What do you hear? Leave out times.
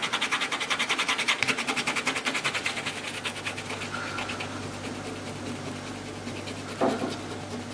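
Fingertips rubbing damp paper off a dried Mod Podge image transfer: a quiet, continuous scratchy rubbing of many quick strokes. The softened paper backing is being rolled away so that only the printer toner image stays on the card.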